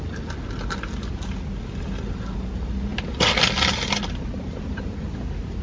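A person biting into and chewing a hot breakfast sandwich, quietly, over a low steady hum inside a car. About three seconds in comes a brief rustling burst that is the loudest sound.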